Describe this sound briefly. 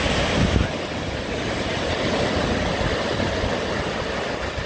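Surf breaking and washing up the beach, with wind buffeting the microphone as a low rumble.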